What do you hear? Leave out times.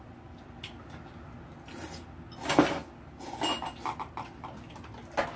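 Scattered clinks and knocks of dishes and cutlery.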